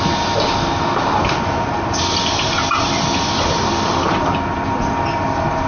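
Tram in motion, heard on board: a steady running rumble with a thin, steady whine, scattered light clicks and rattles, and a sudden burst of hiss about two seconds in, followed shortly by a sharp click.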